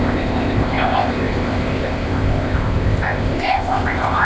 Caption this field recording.
From out of the station platform, Taxi drivers at the outlet to attract guests, Train travel from station, Zoom H4n+ Soundman OKM II